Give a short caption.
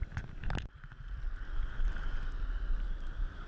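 Surf water sloshing and splashing against a waterproof action-camera housing.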